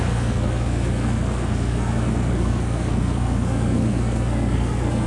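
Tour boat engine running steadily: a constant low drone under an even rushing noise from the boat moving through the water.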